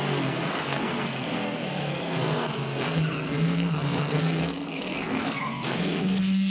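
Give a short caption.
Ferrari D50's V8 racing engine running hard, its pitch rising and falling again and again through acceleration and gear changes.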